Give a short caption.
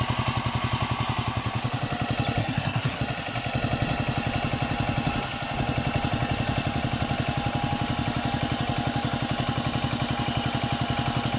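Kamco power tiller's single-cylinder diesel engine running steadily with a fast, even chug while its wheels puddle a flooded rice paddy.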